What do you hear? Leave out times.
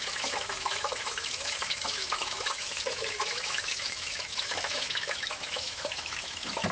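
Hot oil sizzling and crackling steadily in a turkey-fryer pot as a fried turkey is lifted out of it.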